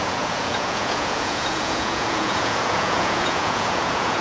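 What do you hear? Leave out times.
Road traffic.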